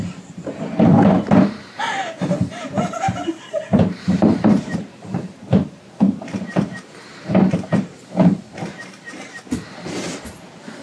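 Plastic toy box with a hinged lid knocking and thumping irregularly as someone shifts around inside it and pushes the lid up, with scattered bumps of plastic on plastic.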